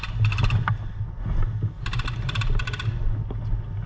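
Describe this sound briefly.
Steady low rumble of wind and movement on the microphone, with faint voices and scattered sharp clicks.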